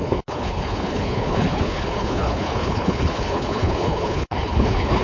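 MEMU electric multiple-unit train running along the line, heard from on board: a steady rumble of wheels on track.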